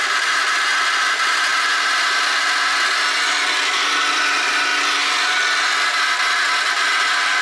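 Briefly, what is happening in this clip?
Leather splitting machine running with a steady, high-pitched mechanical whir.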